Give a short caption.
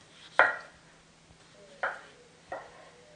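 Kitchen knife slicing raw potatoes into rounds on a wooden cutting board.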